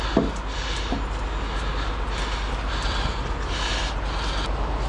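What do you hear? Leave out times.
Heavy diesel truck engine idling steadily.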